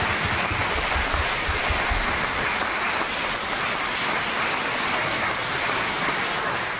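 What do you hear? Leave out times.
Audience applause that starts suddenly, holds steady.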